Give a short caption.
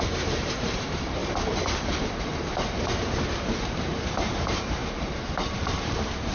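A freight train of Drax biomass hopper wagons rolling past on the rails.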